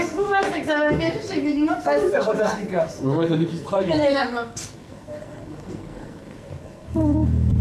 Batmat room
a microphone and a JamMan in the room.